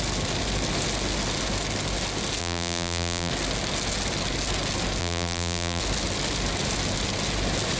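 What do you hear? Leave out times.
Car driving at highway speed in rain, heard from inside the cabin: a steady low rumble of engine and tyres on the wet road, with rain hitting the windscreen and roof.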